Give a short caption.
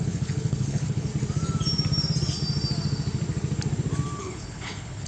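A small engine running steadily with a fast, even low throb.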